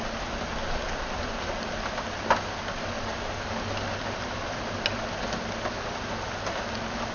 from/behind window, Mladinska, Maribor, Slovenia - rain, december